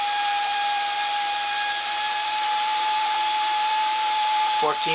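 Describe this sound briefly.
A salvaged hair dryer's small DC motor and large impeller running on a bench power supply at about 14 volts: a steady whine over rushing air. The pitch creeps slightly higher as the voltage is turned up.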